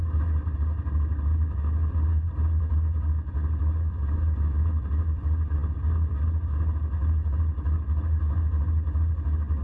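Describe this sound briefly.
LSX V8 engine of a drag-race Camaro running at low revs with a steady deep drone, heard inside the stripped cabin as the car rolls slowly.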